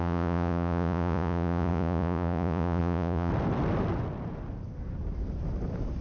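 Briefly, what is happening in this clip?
Gusty wind buffeting the microphone.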